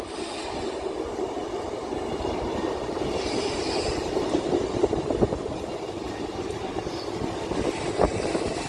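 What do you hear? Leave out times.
Locomotive-hauled passenger train passing at low speed, its coaches running by with a steady low rumble of wheels on the rails and a few steady tones.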